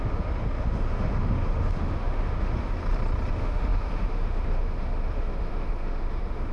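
Jeep engine running as it drives along a rough off-road dirt track, a steady loud rumble.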